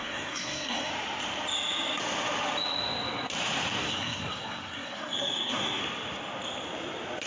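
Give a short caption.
Badminton rackets striking the shuttlecock in a rally, about four sharp hits including jump smashes, each ringing on in the echo of a large hall. Short high squeaks of court shoes come between the hits.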